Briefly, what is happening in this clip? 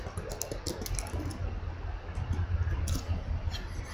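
Typing on a computer keyboard.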